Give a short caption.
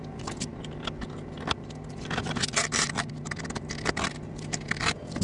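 Masking tape and sticker masks being peeled off spray-painted depron foam, with irregular scraping, crackling and small taps as the pieces are handled. A craft knife picks at tape edges along the way.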